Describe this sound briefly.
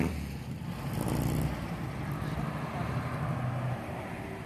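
Parade vehicles passing slowly at the roadside.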